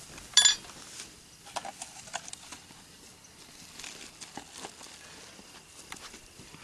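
Handling and rustling noises in dry grass and dirt, with a sharp metallic-sounding clink about half a second in followed by scattered small clicks and scuffs.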